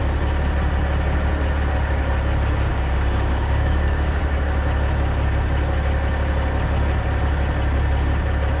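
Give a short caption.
The CAT C15 diesel of a 2006 Peterbilt 379 runs steadily at a low idle while the truck reverses slowly.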